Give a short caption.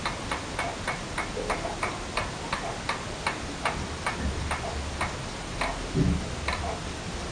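Freehub of a DT Swiss CSW RA 1.0 rear wheel ticking as the wheel coasts.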